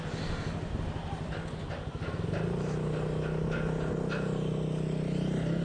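A motor vehicle's engine running with a steady low hum, which comes in more strongly about two and a half seconds in and edges slightly up in pitch near the end.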